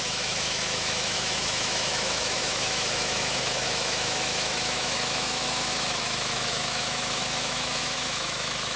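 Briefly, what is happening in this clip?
Diesel engine of a 4HYM-1 walk-behind crawler mini combine harvester running steadily while it cuts rice. It grows louder.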